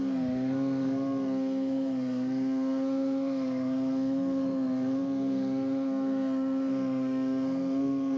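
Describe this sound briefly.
Polaris Khaos 9R snowmobile's two-stroke twin engine running at steady high revs.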